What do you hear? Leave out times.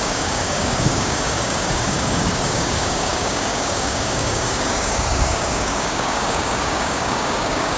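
Many water jets of Lincoln Center's Revson Fountain splashing down into its pool: a steady, even rush of falling water.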